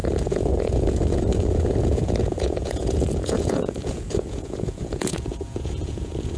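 Rustling and low rumbling of climbing rope and gear rubbing against a head-mounted camera's microphone as a tree climber comes down on his rope, with scattered small clicks of hardware and one sharp knock about four and a half seconds in.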